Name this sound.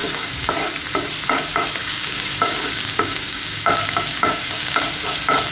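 stirring spoon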